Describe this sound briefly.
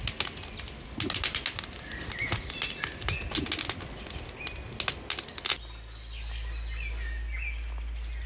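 Dense crackling and popping from saj cooking over an open wood fire.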